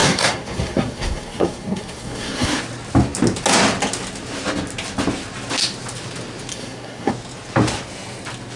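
A bathtub knocking and scraping as it is manoeuvred into place between wooden wall studs: scattered bumps and knocks, the loudest a sharp knock a little under three and a half seconds in.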